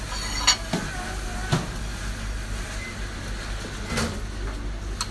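Steady low hum of kitchen background noise, with a few light knocks and clicks from a metal palette knife and plate being handled on the counter.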